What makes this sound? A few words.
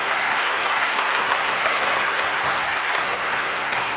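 audience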